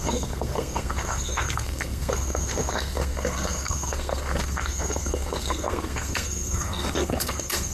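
Close-miked eating: wet chewing, lip smacks and mouth clicks as rice noodles and papaya salad with squid are eaten by hand. A faint high chirp repeats about once a second behind it.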